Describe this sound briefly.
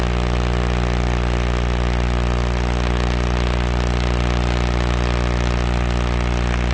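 Steady low electrical hum with a buzzy stack of overtones over a faint hiss, unchanging in level.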